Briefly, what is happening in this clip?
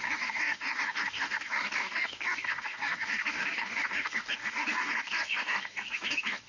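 A flock of a few dozen young ducks calling all at once, a dense chatter of quacks.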